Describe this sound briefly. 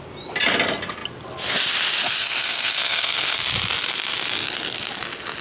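Oil and liquid sizzling on a hot dosa tawa.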